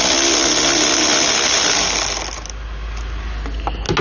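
Cordless electric ratchet with a 10 mm socket spinning a nut off a car battery's positive terminal stud, running for about two and a half seconds and then stopping. A couple of light clicks near the end.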